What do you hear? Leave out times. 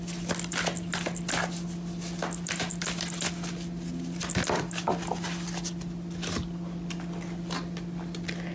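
A deck of oracle cards being shuffled and handled by hand: a long run of irregular soft flicks and slaps of card against card, with a few louder ones.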